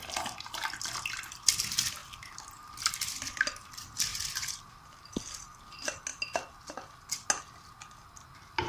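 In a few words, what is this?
pouring rice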